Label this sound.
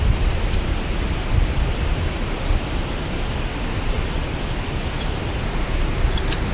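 metal handling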